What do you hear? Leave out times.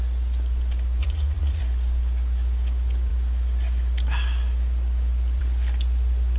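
Close-miked eating of cup ramen: chewing.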